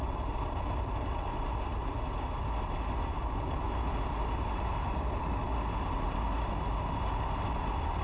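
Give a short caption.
A motorcycle on the move: steady, loud rush of wind on the microphone over the engine and road noise, with no change in pace.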